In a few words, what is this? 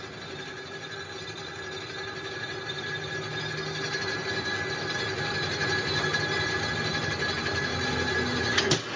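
punch press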